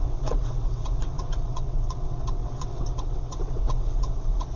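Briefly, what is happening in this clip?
Car engine idling, a steady low drone heard from inside the cabin.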